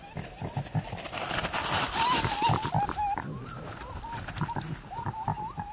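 A series of short, wavering animal calls at a middling pitch, repeated many times, with a rush of hissing noise from about a second and a half to two and a half seconds in.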